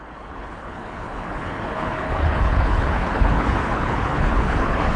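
Steady low rumble and hiss of outdoor background noise, fading in over the first two and a half seconds and then holding level.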